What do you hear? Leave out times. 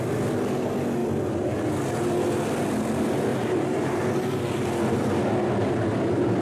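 A field of dirt late model race cars with GM 602 crate small-block V8 engines running laps together: a steady, continuous blend of many engines at throttle.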